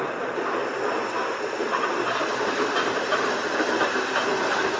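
Perley Thomas-built New Orleans streetcar rolling past on its rails: a steady running noise of steel wheels on track with faint clicking, a little louder in the middle as the car goes by.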